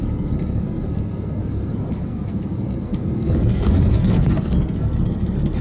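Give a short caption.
A car driving in city traffic, heard from inside the cabin: steady engine and road noise.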